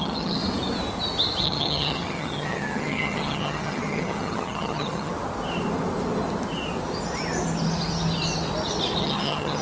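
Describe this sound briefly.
Songbirds singing.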